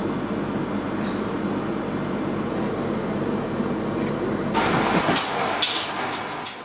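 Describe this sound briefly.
Steady mechanical hum of a professional kitchen's machinery and ventilation.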